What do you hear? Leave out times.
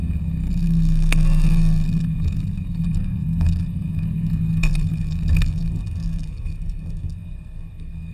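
Subaru WRX STI's turbocharged 2.5-litre flat-four engine running at low speed as the car creeps forward.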